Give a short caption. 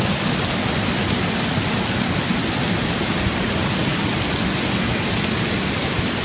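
Small waterfall feeding a pond.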